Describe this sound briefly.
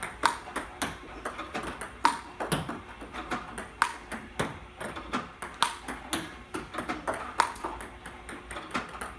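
Plastic table-tennis balls fed by an iPong Pro robot, bouncing on the table and struck with a Stiga Pro Carbon paddle in a steady forehand drill.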